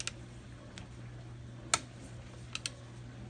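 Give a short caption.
Sharp metal clinks and clicks of a socket tool being fitted and worked on the shift-drum detent plug of a Kawasaki KE100 engine's crankcase, about nine irregular strikes, three of them much louder. A steady low hum runs underneath.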